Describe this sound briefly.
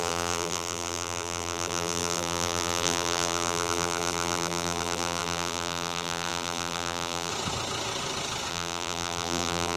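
New Holland 640 tractor's diesel engine running as it pushes soil with its front blade, its level and pitch rising and falling with the load.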